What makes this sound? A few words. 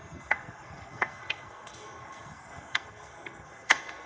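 transmission parts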